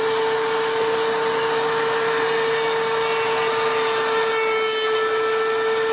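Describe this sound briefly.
DeWalt benchtop thickness planer running with a loud, steady whine.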